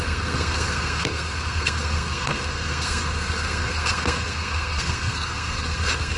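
Three sharp stamps of a cadet's drill boots on the hard court surface as he marches up and stamps to a halt, unevenly spaced over a steady low hum.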